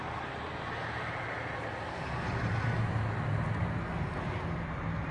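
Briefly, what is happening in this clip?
A truck engine idling nearby.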